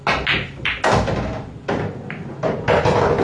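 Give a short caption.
Pool balls clacking: cue strikes and hard ball-on-ball collisions, with balls knocking into pockets.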